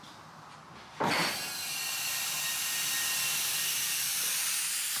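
About a second in, high-pressure compressed air (about 500 psi) bursts into a car's air-jack system through the air lance with a loud, steady hiss and a few faint whistling tones. Air is escaping at the new aluminium hard-line fittings, which are leaking.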